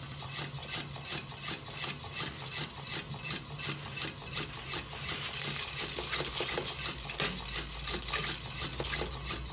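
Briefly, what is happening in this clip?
Restored Roulomat Senior 60 electric coin-counting machine starting up and running: a steady motor hum under fast, continuous clicking and rattling of coins on the turning disc and through the counting mechanism.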